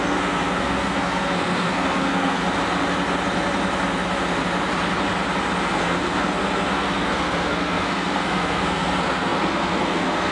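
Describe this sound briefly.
Diesel engine of a Samsung 350-size long-reach excavator running at a steady drone, heard from inside its operator's cab.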